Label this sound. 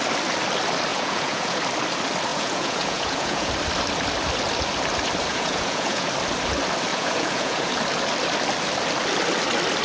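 river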